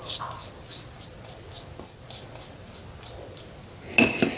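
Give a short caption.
Scattered light clicks and taps of a plastic brush and small brass lantern parts against a ceramic bowl while naval jelly is dabbed on, with a few louder knocks, about four in all.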